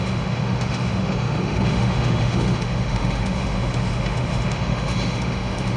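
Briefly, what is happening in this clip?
A metal spoon stirs shrimp simmering in coconut milk in a metal wok, clinking against the pan now and then.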